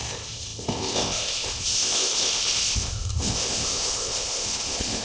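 Milk-soaked bread slice frying in butter in a pan, sizzling steadily, with two brief dips about a second in and past the middle.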